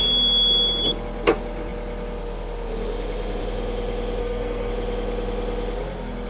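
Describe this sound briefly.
Yanmar ViO55 mini excavator's four-cylinder diesel started.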